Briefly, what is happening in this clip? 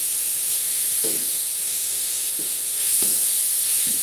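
Pieces of pork frying with a steady sizzle in a metal wok, stirred by a wooden spatula that scrapes and knocks against the pan at an irregular pace.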